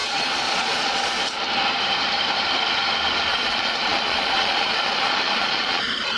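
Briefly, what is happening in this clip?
Wood lathe running steadily, spinning a pine handle blank while it is worked by hand. The motor's even hum comes with the hiss of the tool on the turning wood.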